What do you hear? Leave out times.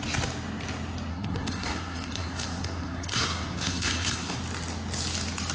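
Crinkling and crackling of a Pokémon card booster pack's plastic and foil packaging as hands pull it out of its cardboard-backed sleeve.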